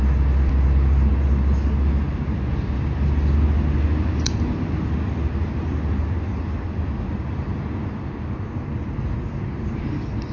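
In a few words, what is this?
background rumble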